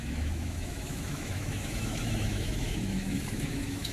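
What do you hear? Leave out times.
Street traffic.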